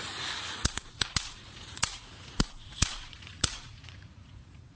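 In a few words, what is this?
firework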